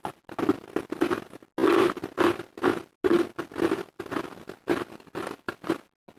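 A person chewing food close to the microphone: an irregular run of short crunchy bites, loudest about one and a half seconds in.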